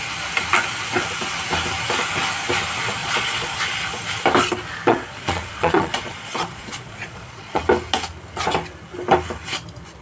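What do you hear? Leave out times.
Metal spoon stirring and scraping minced chicken stuffing around a metal pan, with the mince frying.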